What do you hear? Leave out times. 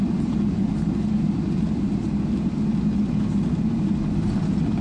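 Steady low cabin rumble inside a Boeing 777-300ER taxiing, its GE90 engines at low taxi power, heard from a window seat.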